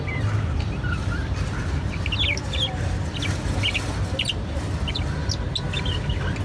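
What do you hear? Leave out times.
Budgerigars chirping.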